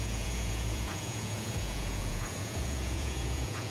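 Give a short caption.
Aircraft engine noise on an airport apron: a steady high whine over a broad roar, with wind rumbling on the microphone.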